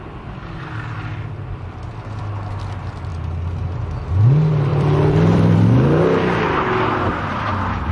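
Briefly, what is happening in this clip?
Ultima GTR supercar engine accelerating hard several times, the revs climbing and dropping back at each gear change as the car drives past and away.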